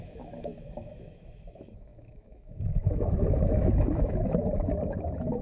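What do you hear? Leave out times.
Underwater audio of a scuba diver's regulator breathing.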